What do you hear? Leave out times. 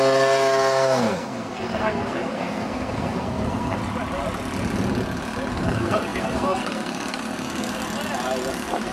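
Radio-controlled model aircraft engine buzzing overhead.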